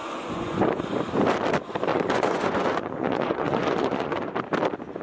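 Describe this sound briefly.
Wind buffeting the microphone in uneven gusts.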